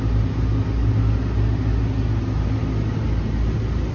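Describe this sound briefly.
Steady low rumble inside a cable-hauled airport people-mover car as it rolls into a station and comes to a stop.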